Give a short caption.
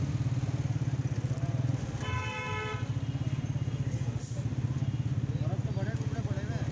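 Street traffic noise.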